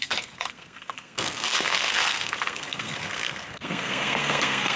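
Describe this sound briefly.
A car tyre rolling over and crushing objects one after another: a run of crunches, cracks and snaps, separated by short pauses.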